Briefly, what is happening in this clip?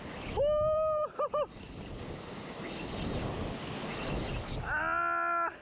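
Waves breaking and washing over a rocky shoreline, with wind buffeting the microphone.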